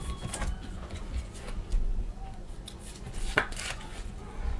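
Baseball trading cards handled by gloved hands: faint rustling with a few light clicks, the sharpest about three and a half seconds in.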